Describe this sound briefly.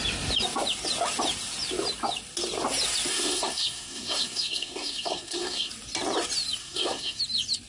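Chicks peeping continuously in short, quick downward cheeps, with scattered knocks of a metal ladle stirring in an iron wok.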